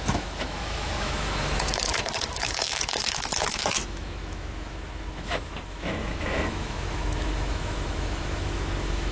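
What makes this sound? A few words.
crushing plastic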